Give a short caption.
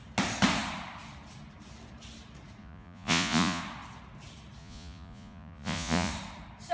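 Boxing gloves striking focus mitts in one-two (jab-cross) combinations: seven pairs of sharp smacks.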